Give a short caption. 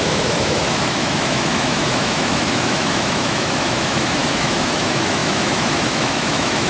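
Kuang Si Falls' water cascading over tiered travertine ledges into turquoise pools: a steady rush of falling water.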